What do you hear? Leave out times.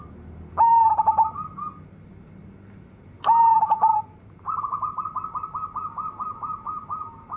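A zebra dove (perkutut) singing actively in full voice.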